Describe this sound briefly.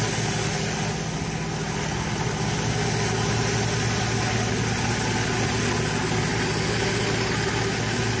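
Pressure washer's engine running steadily under load, with the continuous hiss of high-pressure water spinning out of a rotary flat surface cleaner onto wet stone paving.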